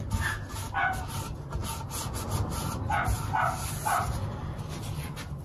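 A dog barking over and over, several short barks about one and three to four seconds in, faint under the soft rub of a cloth wiping water off a rosewood guitar body.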